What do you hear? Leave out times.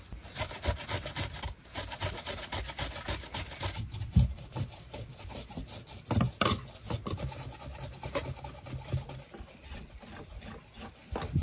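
Beetroot being grated on a metal box grater, a steady run of fast rasping strokes, mixed with a knife scraping the skin off carrots on a wooden board.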